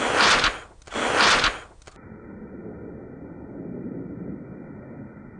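A person blowing hard across the top of a sheet of paper twice, each breath a loud rush of air lasting about a second. It is followed by a quieter, low, muffled rushing sound as the blow is replayed in slow motion.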